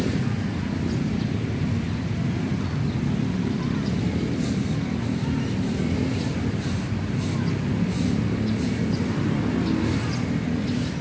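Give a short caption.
Steady low rumble of outdoor street noise: road traffic, with wind on the microphone.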